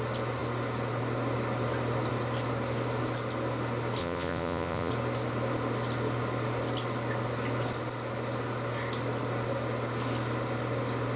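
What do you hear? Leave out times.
Bathtub faucet running: a steady stream of water pouring from the tub spout into the bathwater, with a steady low hum underneath.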